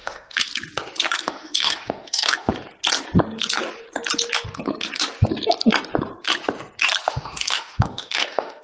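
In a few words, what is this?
chewing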